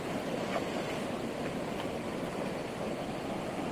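Steady rush of river water flowing, with a few faint splashes from hands being washed in it.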